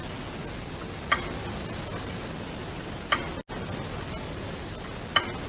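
Synchronome master clock ticking faintly: three sharp clicks about two seconds apart, the pendulum's pawl stepping the count wheel on one tooth every other swing. A brief dropout cuts the audio about a second after the second click.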